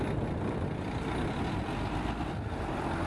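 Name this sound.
bus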